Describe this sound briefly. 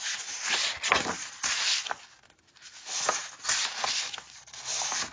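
Paper postcards and printed sheets handled one after another: rustling, sliding and flapping in irregular bursts, with crisp crinkles and small taps as each sheet is lifted and laid on the pile.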